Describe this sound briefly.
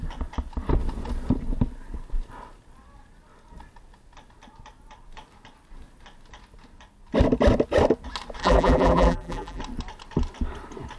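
Footsteps on gravelly dirt.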